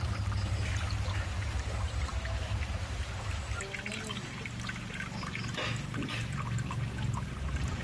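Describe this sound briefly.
Water trickling and pouring from a pipe outlet into a small koi pond, over a steady low rumble.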